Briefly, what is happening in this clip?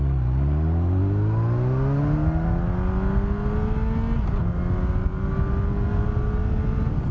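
Yamaha R1 inline-four sport-bike engine, restricted to 48 PS, accelerating away: the engine note dips.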